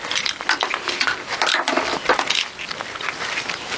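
Hands turning a motorcycle's handlebar switch gear to screw a cable into it: irregular light clicks, taps and rustles of plastic housing and cable.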